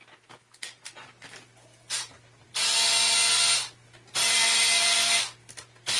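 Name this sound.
desoldering gun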